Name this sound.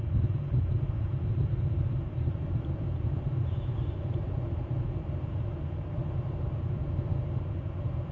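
wind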